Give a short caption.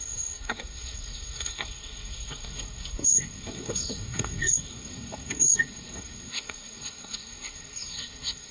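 Hand work on wood.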